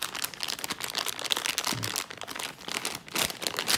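Clear plastic zip-lock bag crinkling and rustling in a continuous, irregular crackle as it is handled and squeezed by hand.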